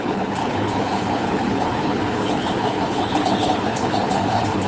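Steady rushing background noise with a low hum underneath, even in level throughout, with a few faint high ticks.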